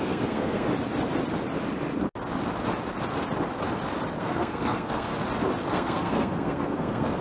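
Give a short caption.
Wind rushing over the microphone and road noise from a Yamaha XT600E motorcycle riding at road speed, its engine running underneath.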